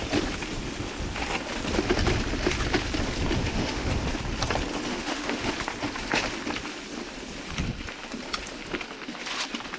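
Electric mountain bike riding over a rough, muddy trail: a low rumble of wind on the action-camera microphone and tyre noise, with scattered clicks and rattles from stones and the bike, easing off about seven seconds in.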